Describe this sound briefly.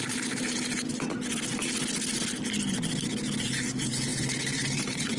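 Wet sanding by hand in a steel basin of water: sandpaper scrubbing on a primed round drill part.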